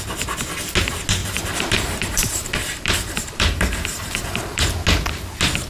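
Chalk writing on a blackboard: a quiet, irregular string of short taps and scratches as a line of words is written out.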